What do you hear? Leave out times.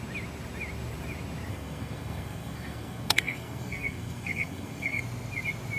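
Songbirds singing in a long series of short, quickly repeated chirping notes, with occasional higher trilled phrases, over a steady low hum.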